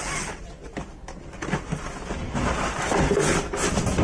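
Cardboard box sleeve rustling and scraping as it is slid off a black plastic tool carry case, with scattered clicks and knocks; the loudest knock comes about three seconds in and a second sharp one near the end.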